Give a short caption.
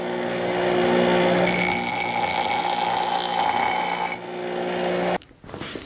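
A 1978 Duracraft half-horsepower bench grinder runs with a steady motor hum while metal is ground against its wheel, giving a harsh high grinding noise in several passes with short breaks.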